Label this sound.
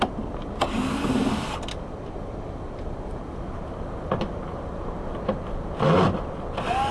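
cordless drill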